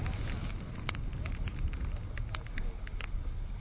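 Wind and water rumbling low against an open fishing boat, with scattered, irregular sharp ticks and crackles.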